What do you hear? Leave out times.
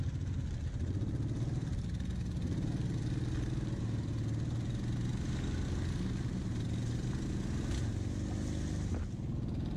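Quad bike (ATV) engine running on a muddy off-road trail, the revs rising and falling with the throttle.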